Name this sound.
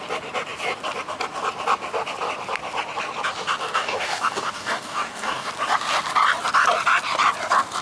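dog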